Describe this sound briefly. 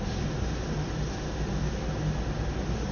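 Sheet-metal sanding machine running, its rotary abrasive brushes spinning over a part on the conveyor: a steady mechanical whir and rushing hiss over a low hum.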